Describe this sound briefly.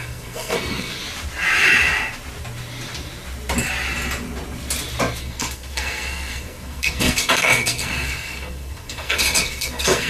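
Heavy breathing between exercises, with scattered metallic clanks and knocks of home-gym equipment being handled and moved.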